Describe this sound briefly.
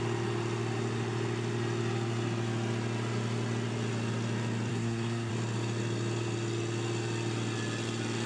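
Dresser motor grader's diesel engine running steadily at an even low pitch while its blade spreads dirt.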